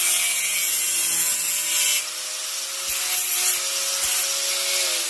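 Small power tool running at a steady speed while cutting off the end of a tube, a hum with a hiss of cutting. The motor winds down near the end.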